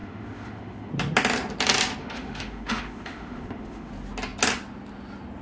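Hanko personal seals being inked on a red ink pad and stamped onto a document: a few short knocks and clicks of the seals against the pad and the desk, a cluster about one and a half to two seconds in and another near the end.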